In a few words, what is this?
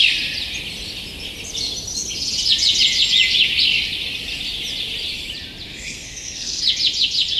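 songbird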